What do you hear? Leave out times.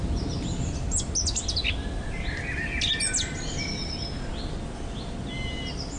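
Small birds chirping and twittering in scattered clusters of quick high calls, with short lulls between them.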